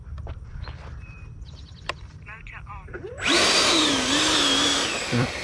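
The 70mm electric ducted fan of an E-flite F-16 Thunderbirds RC jet is throttled up about halfway in as the jet taxis along the runway. It makes a loud, rushing whine whose pitch wavers, lasts under two seconds and then dies away. Before it there are only faint clicks.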